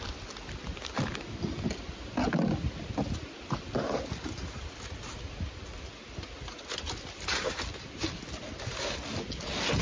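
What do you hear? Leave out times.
Food-prep handling noise: scattered clicks, knocks and rustling of a plastic bag and aluminium foil, with a few louder knocks.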